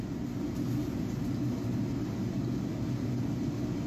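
Steady low rumbling background noise with no speech.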